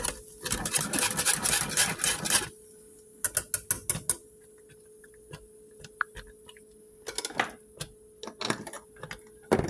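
A utensil stirring grits in a saucepan, scraping and clicking rapidly against the pot for about three seconds, then a few scattered knocks against the pan.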